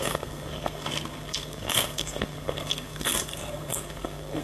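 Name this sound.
chewing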